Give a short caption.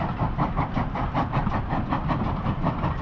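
Steam locomotive running, its exhaust beating fast and steadily under a steam hiss.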